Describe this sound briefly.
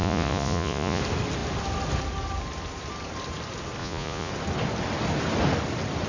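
Steady rain falling on wet tarmac and puddles, an even hiss.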